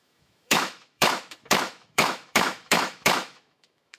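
Fort-12G 9 mm P.A.K. gas pistol fired seven times in quick succession, about two shots a second, each shot a sharp report with a short ring-out. The pistol cycles and fires every round without a misfire.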